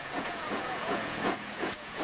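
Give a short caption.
Steam locomotive working under power.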